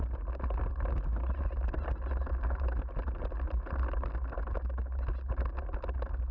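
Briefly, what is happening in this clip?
Wind buffeting the microphone together with the wheels of a dog-drawn rig rolling over a rough grass-and-dirt forest track: a steady rushing rumble with many small knocks and rattles from the rig jolting over the ground.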